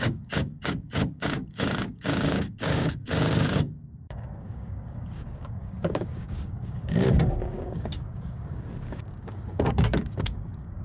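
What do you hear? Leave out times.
A tool with a T40 Torx bit turning the Jeep Wrangler seatbelt's anchor bolt.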